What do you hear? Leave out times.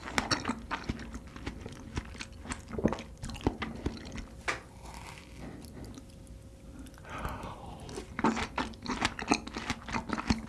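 Close-miked chewing and biting of fresh strawberries with whipped cream and Nutella, with wet, juicy mouth sounds. There are frequent short clicks, including a wooden fork tapping the wooden board as he picks up the next piece.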